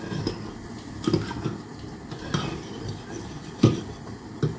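Metal spoon stirring milk and plain yogurt in a bowl, with a few light clinks of the spoon against the bowl.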